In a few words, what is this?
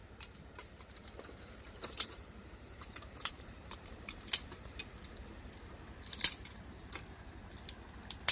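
clacking objects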